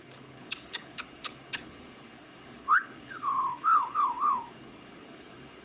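Indian ringneck parakeet giving six quick sharp clicks, then, about three seconds in, a whistle that swoops up and then wavers up and down several times.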